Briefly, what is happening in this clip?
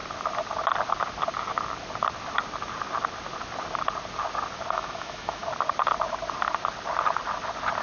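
Maize weevils gnawing through durum wheat grains: an irregular crackle of tiny sharp clicks and scrapes, with a few louder clicks scattered through. These are newly formed adults chewing their way out of the kernels they grew up in, picked up by a high-sensitivity recording.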